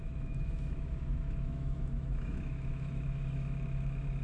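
A 1986 Volvo 245 wagon being driven: steady engine drone over a low road rumble.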